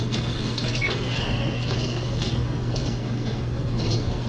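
A steady low hum with faint scattered clicks and rustles.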